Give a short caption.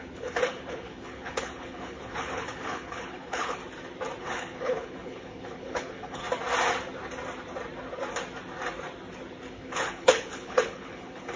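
Steel chain links clinking and sliding on a bare sheet-metal tabletop as the chain is moved and set into shape by hand.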